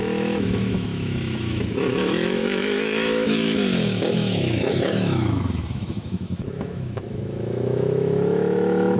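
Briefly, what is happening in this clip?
Kawasaki Ninja 650R's parallel-twin engine through a Leo Vince SBK slip-on exhaust, revving up and down on the throttle as the bike approaches. Its pitch falls away as it passes close by.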